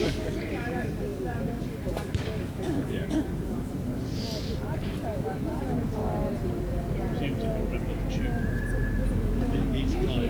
St Andrews park, Bishopston, Bristol - St Andrews park ambient sound + choir practice
Some ambient sound from a sunny day at the beginning of autumn in the park. Lots of nice variation of sounds, people talking, walking, kids playing, birds, and a choir practicing.
Recorded using the internal XY + Omni mics on the Roland R26
England, United Kingdom, 1 September 2020